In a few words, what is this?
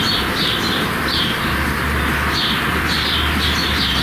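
bird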